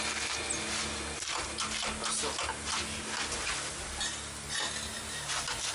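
Electric arc welding: irregular sharp crackles and pops over a steady low hum.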